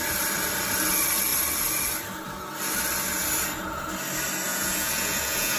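Centre lathe running while a twist drill cuts a blind hole in the spinning metal workpiece: a steady machine hum under a hissing, scraping cut. The cutting sound breaks off briefly about three times as the drill is backed out a little to let the chips escape.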